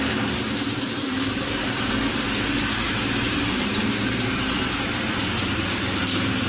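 Sliced onions sizzling in hot oil in a kadhai, a steady frying hiss, with a low hum underneath.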